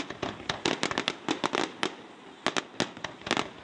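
Pains Fireworks aerial display shells going off in a rapid, irregular string of sharp bangs, some bunched close together, with a short lull about halfway.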